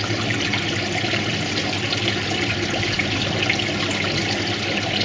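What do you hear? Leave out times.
Water splashing and trickling steadily from a small fountain into a koi pond, over a steady low hum.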